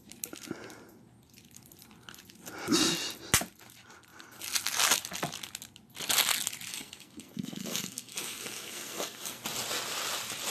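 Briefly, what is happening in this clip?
Clear plastic shrink wrap on a deck of cards being picked at, torn and crinkled by fingers, a struggle to get it open.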